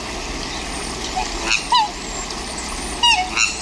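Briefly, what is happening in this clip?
Swans honking.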